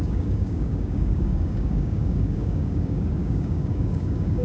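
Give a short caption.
Airliner cabin noise in flight: a steady, loud, low rumble.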